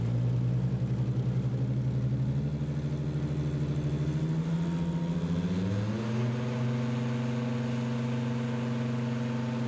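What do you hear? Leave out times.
Engine of a large radio-controlled Udet U 12 Flamingo biplane model driving its propeller.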